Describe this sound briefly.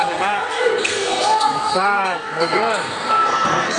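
Basketball dribbled and bouncing on a hardwood gym floor during live play, mixed with players' shouts and voices, all echoing in a large hall.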